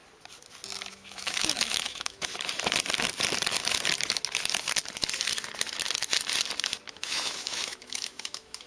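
Plastic wrapping on a trading card box crinkling and crackling as it is handled, loud and busy from about a second in, easing off near the end.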